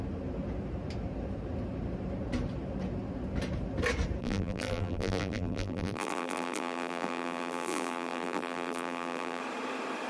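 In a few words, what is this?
machinery hum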